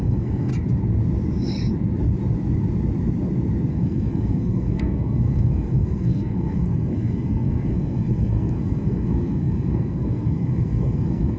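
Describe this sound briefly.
Steady airliner cabin noise during the descent to land: a deep, even rumble of engines and airflow heard from inside the cabin.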